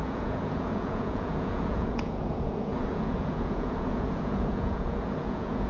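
Steady outdoor background noise, mostly a low rumble, with a sharp click about two seconds in and another near the end.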